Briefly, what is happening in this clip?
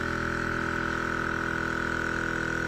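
Air-ride compressor running steadily as it pumps up its 3-gallon air tank, the tank pressure climbing toward the 155 psi cut-off.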